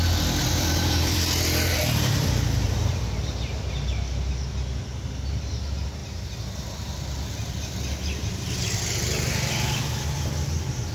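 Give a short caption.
Motor vehicles driving past.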